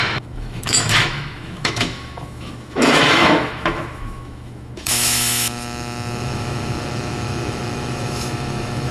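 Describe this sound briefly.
A few short knocks and rustles of gear being handled.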